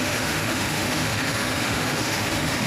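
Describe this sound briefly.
Tomato sofrito simmering in a frying pan: a steady hiss of cooking.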